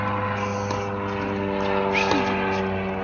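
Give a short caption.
Tennis ball struck by racquets during a rally.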